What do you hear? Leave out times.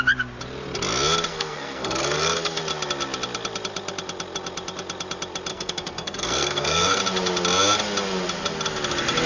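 A motor or engine running, its pitch rising and falling over and over, with a rapid ticking through much of it.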